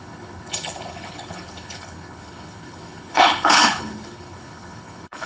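Metal pressure cooker lid being handled on the pot: a light clink about half a second in, then a short double clatter of metal on metal about three seconds in.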